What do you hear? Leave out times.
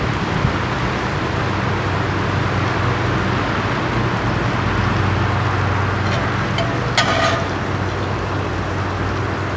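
Thin-sliced steak sizzling steadily on a very hot skillet over the grill, under a low hum.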